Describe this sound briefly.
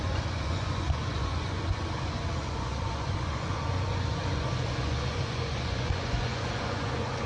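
Metro-North GP40FH diesel locomotive pulling a short commuter train away from the station: a steady low diesel rumble that slowly fades as the train recedes.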